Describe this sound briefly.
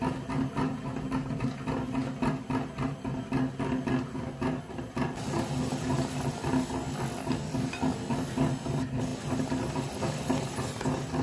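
Meat grinder running, its motor humming steadily while the auger turns and grinds a white object fed into the throat.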